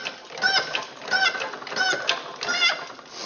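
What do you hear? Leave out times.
A 50-ton hydraulic press forcing a Ferguson TE20 rear axle shaft out of its bearing housing: dense, irregular clicking and creaking of metal under load.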